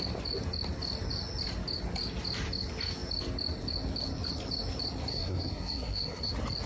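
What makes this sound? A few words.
cricket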